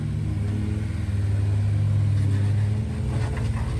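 Rock buggy's engine running at a steady low pitch under light throttle as it crawls up a boulder ledge, with its note wavering slightly.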